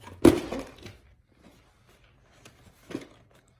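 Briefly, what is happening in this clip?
Handling noises at a wooden hive top while sheet aluminum flashing is folded around its corner.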